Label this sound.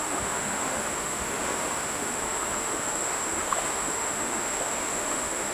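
wading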